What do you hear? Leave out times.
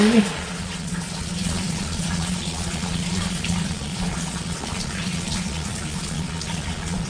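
Steady low hum under scattered clicks and knocks from work on the bus.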